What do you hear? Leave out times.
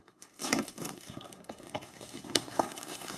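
Clear plastic shrink wrap being torn and peeled off a trading-card blaster box.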